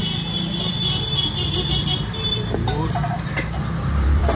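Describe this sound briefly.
Street traffic noise.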